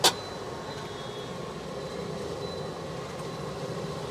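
A single sharp clink about a quarter second in, as at a street-food counter steel utensils are handled, over a steady low background rumble.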